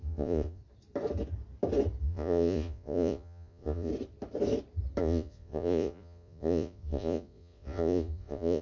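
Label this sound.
ladle stirring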